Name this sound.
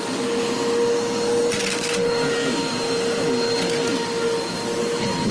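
carpet cleaner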